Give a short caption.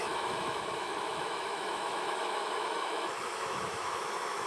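MAP-gas hand torch burning with a steady rushing hiss, its flame heating a rusted exhaust pipe fitting on a small engine.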